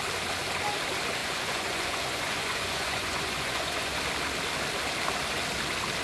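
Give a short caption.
Small waterfall spilling down stacked stone ledges into a pond: a steady rush and splash of falling water.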